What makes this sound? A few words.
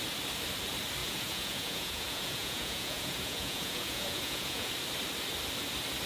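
waterfall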